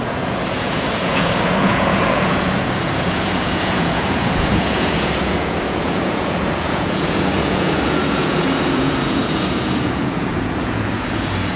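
Steady rumble and drone of vehicle engines, swelling slightly about two seconds in.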